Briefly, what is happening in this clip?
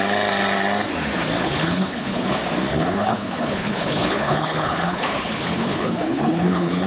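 Off-road 4x4 competition vehicle's engine revving up and down again and again as it crawls through a rocky river, with water churning around the wheels.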